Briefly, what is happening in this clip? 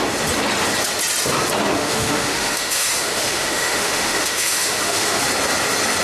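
Amada automated sheet-metal fabrication line running: a loud, continuous metallic clatter and rattle from the machinery, with many sharp knocks.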